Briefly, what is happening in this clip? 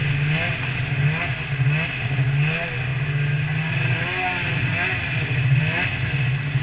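Snowmobile engine running at speed, its pitch wavering up and down as the throttle and load change, over a steady hiss.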